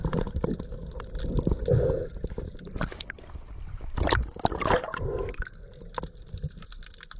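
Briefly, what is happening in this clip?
Muffled water sloshing and gurgling picked up underwater by a swimmer's action camera, heavy in the low end with uneven surges.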